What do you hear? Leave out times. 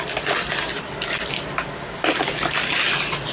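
Shrink-wrap plastic on sealed trading-card boxes crinkling and rustling in irregular bursts as the boxes are handled.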